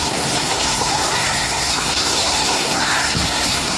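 Thick Indian mackerel curry bubbling at a simmer in a clay pot, a steady hiss with many small pops, while a spoon works through it. There is a light knock about three seconds in.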